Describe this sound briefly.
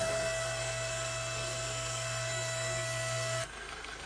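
Small electric motors of a cardboard model cold milling machine running with a steady whine.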